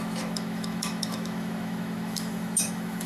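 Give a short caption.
Light metallic clicks and clinks, about six scattered sharp ticks, as steel valves are oiled with a pump oil can and slid into the guides of a 5.7 Vortec cast-iron cylinder head, over a steady low hum.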